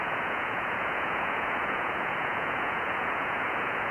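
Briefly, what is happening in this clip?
Steady, even hiss of a shortwave receiver's audio on a weak, unmodulated SSB signal: band noise with no voice on it.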